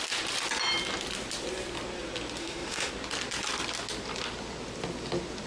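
Plastic zip-top bag crinkling as it is handled, with scattered light clicks and taps, busiest in the first second and sparser later.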